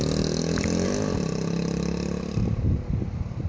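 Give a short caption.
A 1970 Honda CT70 Trail's small single-cylinder four-stroke engine running as the minibike rides away.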